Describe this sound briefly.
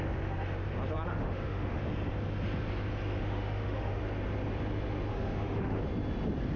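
Motorcycle engine running steadily while riding along at speed, with wind and road noise on the microphone.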